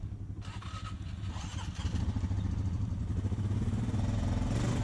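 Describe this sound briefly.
Honda Rancher ATV's single-cylinder engine pulling away from a stop and running steadily at riding speed along a dirt trail.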